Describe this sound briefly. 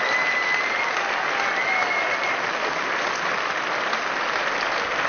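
A large theatre audience applauding steadily, a dense, even clapping.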